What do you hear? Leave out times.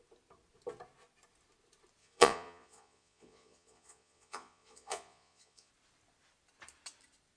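Scattered clicks and taps of hand tools working a stripped screw in a plastic van side-mirror mount.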